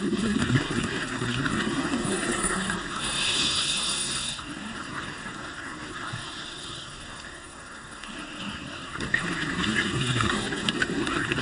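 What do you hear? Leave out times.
Scuba diver breathing through a regulator.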